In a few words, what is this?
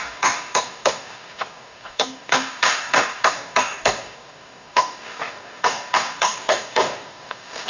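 hammer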